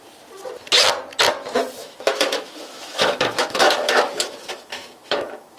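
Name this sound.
wrench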